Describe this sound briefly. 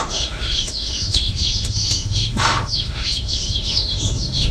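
Many small birds chirping continuously.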